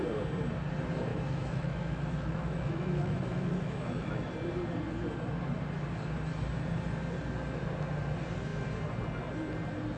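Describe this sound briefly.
A fire engine's engine running with a steady low rumble and hum, with indistinct voices of onlookers talking in the background.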